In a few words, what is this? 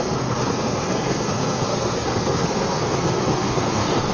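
floodwater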